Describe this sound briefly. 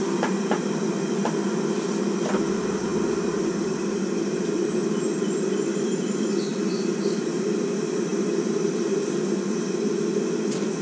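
Forge running with a steady low hum.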